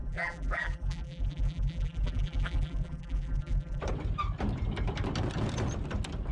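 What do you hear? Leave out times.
Same tractor's diesel engine running steadily.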